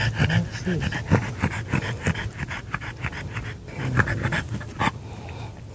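A dog panting fast and close, several quick breaths a second, dying away about five seconds in.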